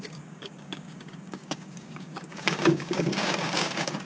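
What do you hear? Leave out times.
Camping gear being handled: scattered light clicks and knocks.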